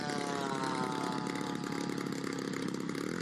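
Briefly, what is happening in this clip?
The large RC biplane's GP-123 gas engine running steadily on the ground at a low setting.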